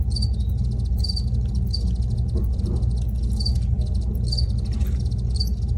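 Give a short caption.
Crickets chirping.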